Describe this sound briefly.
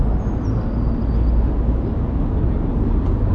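Outdoor town-centre ambience.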